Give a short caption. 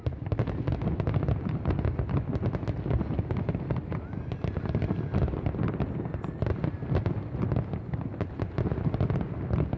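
Large aerial fireworks display.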